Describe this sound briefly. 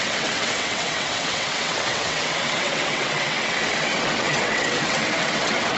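Tri-ang OO-gauge model steam locomotive hauling a train of wagons around the layout: a steady rushing rattle of small wheels on the track and the running motor.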